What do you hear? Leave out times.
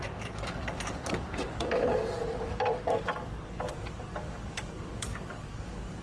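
Knocks, clicks and rattling of a forklift's engine hood and seat assembly being handled and moved by hand.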